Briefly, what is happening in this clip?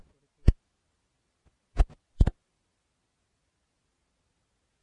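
A handful of short, sharp clicks with dead silence between them.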